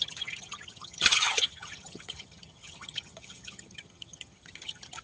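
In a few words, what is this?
rain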